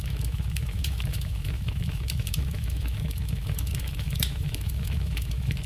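A loud, steady low rumble with scattered faint clicks.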